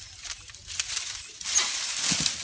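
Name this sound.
camera shutter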